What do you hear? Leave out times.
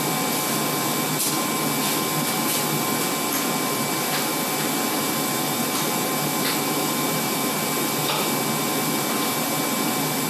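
80-watt 6090 CO2 laser engraver running while it engraves plywood.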